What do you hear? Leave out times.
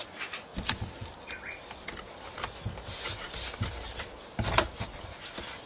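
Hands working adhesive tape onto the foam wing of a radio-control model plane: the tape crackles sharply several times as it is pulled and torn, with scattered clicks and rubbing as it is pressed down.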